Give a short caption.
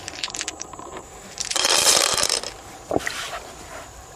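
Fingers working through the wet flesh of an opened freshwater mussel: scattered small clicks and taps of pearls knocking together and against the shell, with soft wet squishing.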